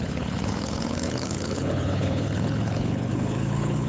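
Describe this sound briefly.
Can-Am Spyder three-wheeled motorcycle engine running on the move, with wind noise.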